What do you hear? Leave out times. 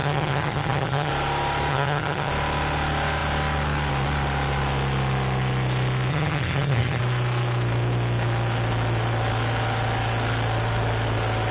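1987 BMW R80RT's air-cooled flat-twin engine running at road speed, heard close up from the engine bar, over steady wind and road noise.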